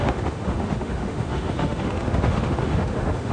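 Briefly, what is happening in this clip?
Wind buffeting the microphone on a motorboat running at speed, over the steady drone of the outboard motor and the rush of water along the hull.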